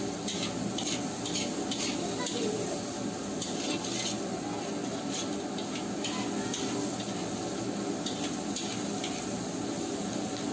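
Sliced onions sizzling as they fry in a large kadai, with a metal spatula stirring and scraping against the pan in quick repeated strokes that are thickest in the first half. The sound cuts out sharply near the end and returns quieter.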